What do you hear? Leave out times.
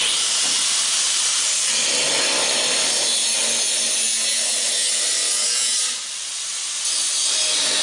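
Angle grinder cutting into the sheet steel of a pickup cab.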